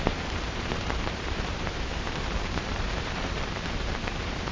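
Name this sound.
soundtrack hiss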